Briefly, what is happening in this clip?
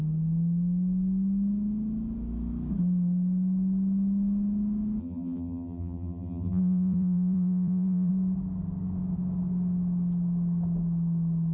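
2022 Corvette C8 Stingray's 6.2-litre V8 through a Corsa Xtreme exhaust while driving.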